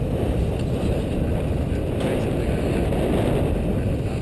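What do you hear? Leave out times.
Wind buffeting the microphone on a moving chairlift.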